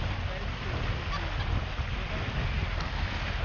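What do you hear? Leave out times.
Steady wind noise on the microphone over the rush of water around a moving small boat.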